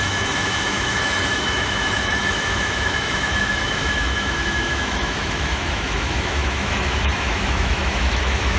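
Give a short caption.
Tohoku Shinkansen bullet trains running through a station: a steady electric whine over the rumble of the wheels on the rails.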